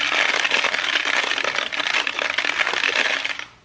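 Hypnogizmo spinning bead toy being turned by hand, its beads clicking rapidly and continuously as they fall down the strings inside the clear drum. The clatter fades away shortly before the end.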